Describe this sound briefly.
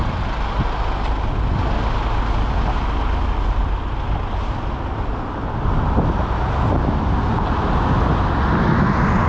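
A car driving along the road: a steady low rumble of road and tyre noise with wind buffeting the microphone.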